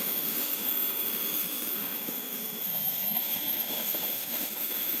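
A wok of catfish in spiced broth boiling hard over a wood fire: a steady rushing hiss.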